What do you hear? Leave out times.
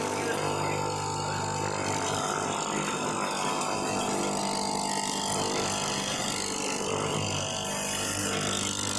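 Electric straight-knife cloth cutting machine running with a steady low hum as its vertical reciprocating blade cuts through layered lycra fabric.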